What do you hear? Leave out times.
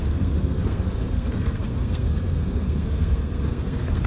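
Embraer 195 landing, heard inside the cabin beside its GE CF34-10E engines.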